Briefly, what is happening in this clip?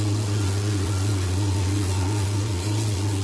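Cobbler's shoe finishing machine running with a steady low hum from its motor and spinning wheels, while the old sole is held against a wheel to break its welt stitches.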